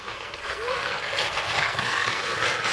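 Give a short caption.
Inflatable inner tube sliding down a mosaic-surfaced slide.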